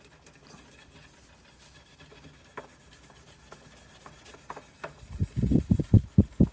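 Four-ought (0000) steel wool rubbed back and forth over a guitar fret to polish the marred crown. It is faint scratching at first, then a quick run of about seven louder rubbing strokes, some five a second, over the last couple of seconds.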